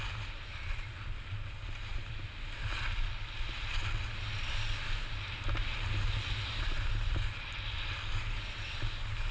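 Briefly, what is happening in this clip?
Wind buffeting a moving action camera's microphone as a low rumble, with edges hissing and scraping over packed snow down a steep slope. The scraping swells and fades with each turn.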